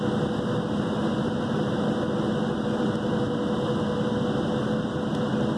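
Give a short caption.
Cabin noise of a Boeing 737-700 descending on approach, heard from a window seat over the wing: the CFM56-7B engines and the airflow make a steady, even noise with a constant hum and a steady tone through it.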